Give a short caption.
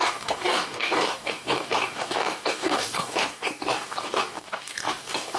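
Close-miked mouth chewing of soft spicy food.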